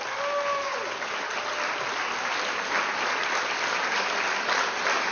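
Crowd applause: a dense, steady patter of clapping, with a few short whistle-like tones in the first second.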